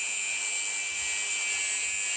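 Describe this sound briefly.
Angle grinder with a thin cut-off disc cutting through steel: a steady high whine over a grinding rasp.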